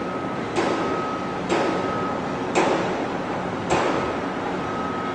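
Hammer striking steel five times, about one blow a second, each with a short metallic ring, over steady background noise.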